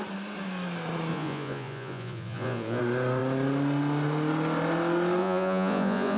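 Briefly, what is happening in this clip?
A racing-prepared Honda Civic hatchback's four-cylinder engine revving hard through a cone slalom. Its pitch climbs on each burst of acceleration and drops back as the driver lifts and brakes, several times over.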